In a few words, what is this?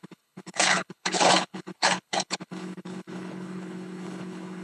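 card pack wrapper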